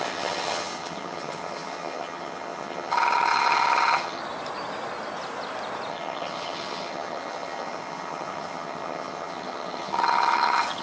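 Lesser spotted woodpecker drumming on the cap on top of a wooden post: two short drum rolls of very rapid blows, each about a second long and ringing, several seconds apart, over steady outdoor background noise.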